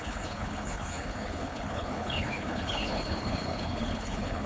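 Diesel freight locomotives running with a steady low rumble as they approach slowly, with birds chirping briefly here and there over it.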